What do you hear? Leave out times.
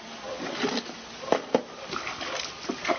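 Water splashing and dripping as a wet baby monkey is scrubbed by hand: a scattered string of short wet slaps and splashes.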